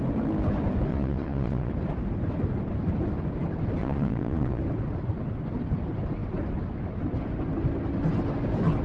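Motorcycle running at riding speed, a steady engine note under heavy wind rush on the microphone.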